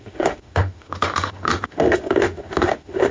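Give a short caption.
Close-miked chewing and crunching of water-soaked chalk, a dense irregular run of crisp crackles mixed with wet, pasty mouth sounds.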